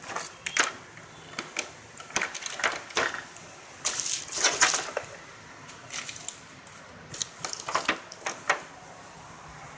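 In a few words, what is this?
plastic bag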